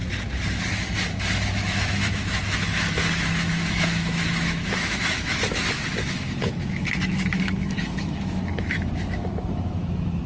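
A plastic shopping bag rustling and crinkling as hands rummage through it, with many small crackles, over the steady low hum of an idling car. The rustling dies down near the end.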